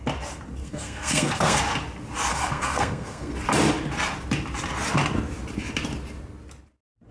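Soft, irregular handling noises of rustles and light knocks as hands press a sheet of shortcrust pastry into a fluted metal tart tin on a paper-covered counter. The sound cuts out completely for a moment near the end.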